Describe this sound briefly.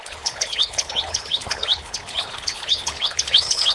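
Bar-winged prinia (ciblek) singing persistently.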